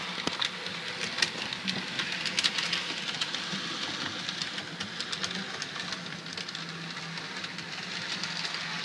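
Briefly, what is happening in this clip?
Walthers F40PH HO-scale model locomotive running along the track: a steady whirring hiss of the motor and wheels on the rails.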